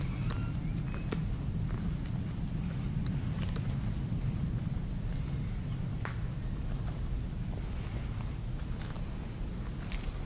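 Steady low rumble of handling noise on a handheld camera moving through the woods, with scattered small clicks and snaps. A sharp tick comes about a second in and a louder one about six seconds in.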